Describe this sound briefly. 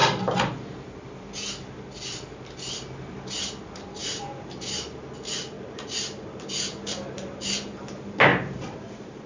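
A carrot being peeled by hand.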